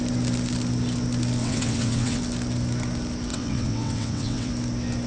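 Breath blown in repeated puffs into a smouldering tinder bundle to bring a hand-drill ember to flame, with small crackles from the dry tinder. A steady low hum runs underneath.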